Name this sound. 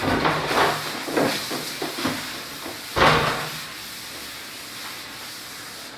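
chalkboard eraser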